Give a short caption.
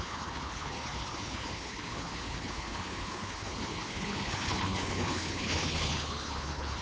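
Road traffic on a rain-soaked street: cars passing one after another, each a rising and falling swish of wet tyres over a low engine hum.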